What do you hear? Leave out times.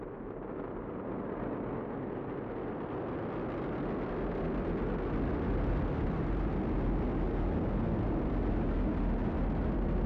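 Falcon 9 rocket's nine Merlin first-stage engines firing during ascent.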